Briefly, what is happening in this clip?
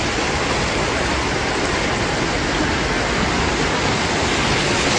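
Fast floodwater from the Jiadhal river's Kangku channel rushing and churning across a paved road: a steady, even rush of water noise.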